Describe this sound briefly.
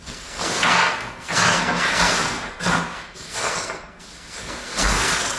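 A long-handled scraper prying stapled wooden carpet strips off the subfloor.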